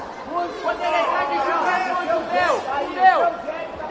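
Several cage-side voices shouting and talking over one another, with one loud shout a little past three seconds in.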